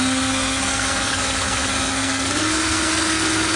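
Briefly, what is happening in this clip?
Electric drill spinning the drive shaft of a pair of homemade metal differential axles, its motor whining along with the whir of the gears. The pitch climbs, holds, and falls again several times as the drill's speed is varied.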